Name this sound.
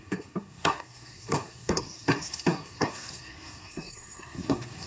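meat cleaver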